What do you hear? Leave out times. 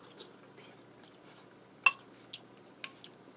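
Metal spoon clinking against a ceramic soup bowl: scattered light clinks.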